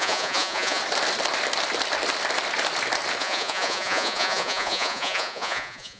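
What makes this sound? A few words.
audience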